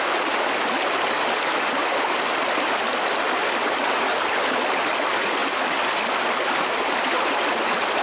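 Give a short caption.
Shallow stream rushing steadily over rocks, an even, unbroken water noise.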